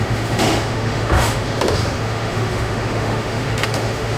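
Kitchen work noise: a handful of sharp knocks and clinks, irregularly spaced, over a steady low hum.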